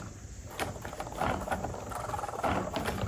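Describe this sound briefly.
Clockwork mechanism of an antique cat automaton running as the mother cat rocks her baby's cradle: a run of irregular clicks and ticks over a faint steady whir.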